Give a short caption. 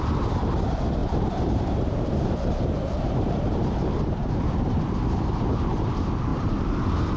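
Car driving at road speed on a paved highway: steady tyre and wind noise with a low rumble.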